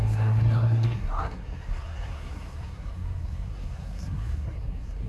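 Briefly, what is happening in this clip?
Car driving, with road and engine noise heard from inside the cabin.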